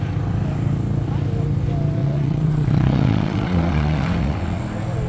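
A low engine drone from a passing motor, swelling to its loudest about halfway through and then easing off.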